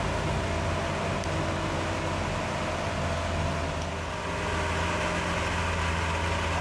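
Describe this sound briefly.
Lamborghini Aventador SV Roadster's 6.5-litre V12 running at low revs as the car moves off slowly.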